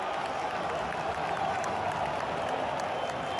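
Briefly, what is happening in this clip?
Large football stadium crowd cheering and shouting after a home goal.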